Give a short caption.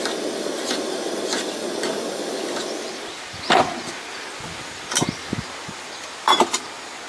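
Food sizzling in a pan on a camp stove, a steady hiss with occasional clinks and taps of cookware.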